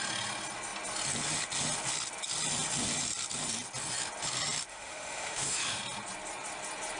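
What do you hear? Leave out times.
Scraper cutting a spinning blank of wet ash on a wood lathe: a rough, rasping scrape of the cut over the running lathe as the surface is smoothed.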